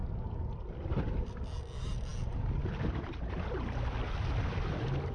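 Wind buffeting the microphone over a choppy sea, with water washing alongside the boat; the noise grows louder in the second half.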